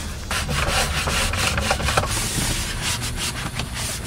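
A cloth rubbing and wiping the plastic steering wheel and dashboard of a Nissan Sentra, in quick scrubbing strokes that start about half a second in.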